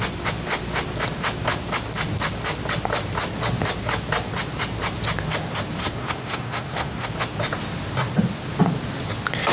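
A small hairbrush's bristles scratching through wet-painted faux fur in quick, even strokes, about five a second, brushing against the direction of the fur to lift the hairs so they dry standing up. The strokes stop about seven and a half seconds in.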